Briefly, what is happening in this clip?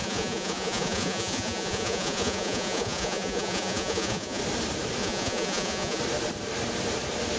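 Narrow-gauge steam train hauled by the 1914 steam locomotive 99 6101, heard running from a carriage window: a loud, steady running noise of the coaches and locomotive with a constant hum. It dips briefly a few times.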